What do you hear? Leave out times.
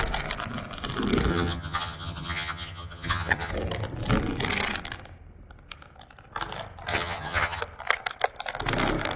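Motorcycle on the move: wind buffeting the microphone over engine and road noise.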